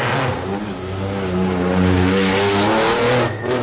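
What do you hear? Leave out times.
Rally car engines running at high revs.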